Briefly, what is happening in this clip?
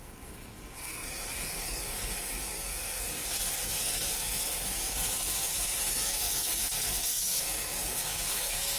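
Wood lathe running with the bowl spinning, and a pad held by hand rubbing against the turning bowl, giving a steady hiss over the motor's hum.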